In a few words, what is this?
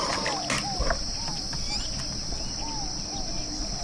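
pastry crust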